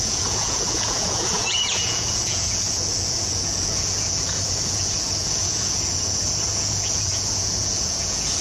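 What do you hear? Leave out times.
Insects shrilling steadily in a high, even drone.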